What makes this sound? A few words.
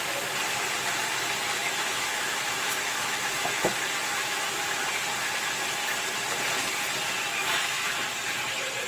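frying pan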